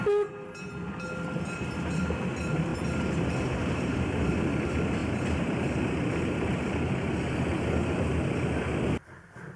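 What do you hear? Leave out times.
Narrow-gauge 2-10-2 tank steam locomotive 99 1758-4 (DR class 99.73) running with a train while sounding its whistle in long multi-tone blasts.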